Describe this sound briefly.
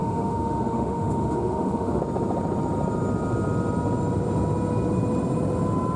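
Sightseeing helicopter running up close, its rotor and engine giving a loud, steady noise.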